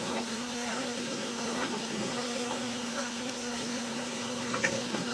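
A steady low hum holding two fixed pitches, with a few faint, brief ticks scattered through it.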